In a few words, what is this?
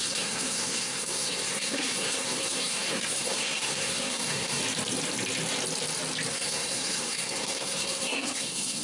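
washing machine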